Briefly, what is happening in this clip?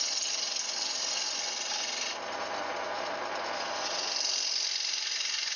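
Wood lathe turning a wooden disc while the tip of a bowl gouge cuts across its face: a steady scraping, shearing cut over the low hum of the running lathe.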